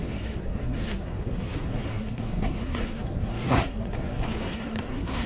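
Small hand brush with stiff plastic bristles sweeping over wet earthen ground: irregular scraping strokes about once or twice a second, with a louder scrape about three and a half seconds in.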